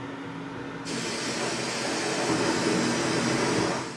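Abrasive blast cabinet in use on a snowmobile clutch part: a steady hum, then about a second in the blast gun opens up with a loud hiss of air and grit. The noise cuts off suddenly near the end.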